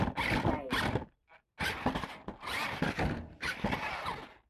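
RC monster truck's electric motor and gears whirring in about five short bursts of throttle as it drives on the floor, with brief silences between them.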